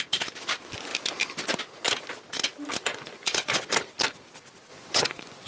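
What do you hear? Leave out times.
Ratchet torque wrench clicking as the cylinder-head nuts of a Triumph Tiger T100 engine are tightened in stages.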